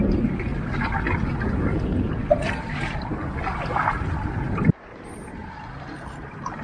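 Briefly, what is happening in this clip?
Wind and sea water washing against a boat on open water, with a faint steady low hum.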